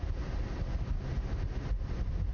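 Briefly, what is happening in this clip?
After a brief silence, a Chevrolet car's engine idles, heard from inside the cabin: a steady low rumble under an even hiss.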